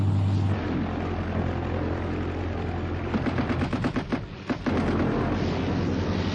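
First World War aircraft engine droning steadily, with a burst of machine-gun fire of about seven shots a second lasting about a second and a half, midway through.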